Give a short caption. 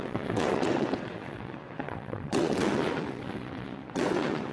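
Showtime Fireworks "Dungeons of Doom" consumer firework cake firing without pause.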